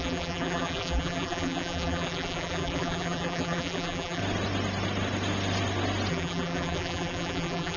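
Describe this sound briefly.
Towing motorboat's engine running steadily at speed, a constant low drone, over the rush of the boat's wake.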